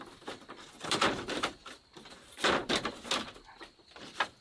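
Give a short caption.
Thin bamboo strips being laid out and shifted across a bamboo-slat floor: irregular light clicks, taps and rattles of bamboo on bamboo, with a few louder clatters.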